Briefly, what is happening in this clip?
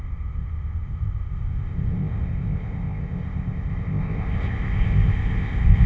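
Engine of a red off-road 4x4 running steadily, heard mostly as a deep sound.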